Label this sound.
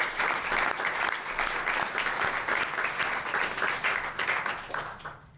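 applause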